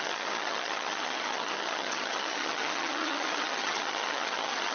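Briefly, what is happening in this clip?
Steady rain falling, an even continuous hiss.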